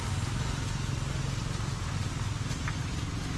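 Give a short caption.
Motorbike engine running steadily close by, with a low, even pulsing hum over general street noise.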